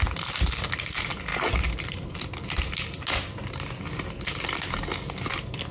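Foil wrapper of an Upper Deck hockey card pack crinkling and tearing as it is handled and ripped open: a run of irregular crackles that thins out near the end.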